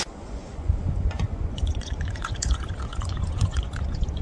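A steady rushing noise that cuts off abruptly about half a second in, then liquid poured from a steel thermos flask into a wooden kuksa cup, gurgling and trickling for a few seconds.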